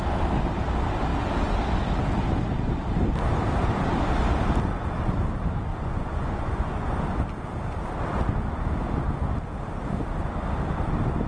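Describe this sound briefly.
Steady low rumble of engines at a riverside construction site, diesel machinery and road traffic blended together, with no distinct knocks or pitched tones.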